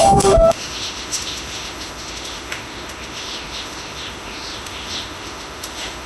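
A doorway clatter that ends in a sharp thump about half a second in, then faint bird chirping: many short, quick chirps.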